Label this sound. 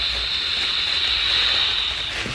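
inhalation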